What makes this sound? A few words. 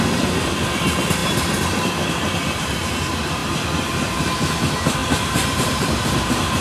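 freight train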